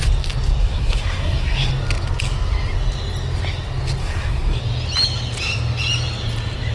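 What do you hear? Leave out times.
Outdoor garden ambience: birds chirping and calling on and off over a steady low rumble, with a few sharp clicks.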